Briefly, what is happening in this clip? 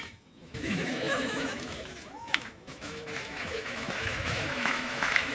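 A brief faint voice.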